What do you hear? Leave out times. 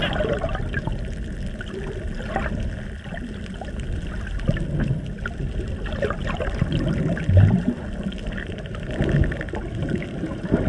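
Underwater water noise.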